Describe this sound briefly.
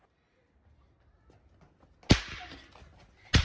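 Pop bangers, thrown-down firecracker substitutes, slammed onto the pavement and going off with four sharp, loud bangs.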